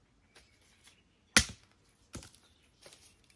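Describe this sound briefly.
Sticks of firewood being chopped with a small hand blade.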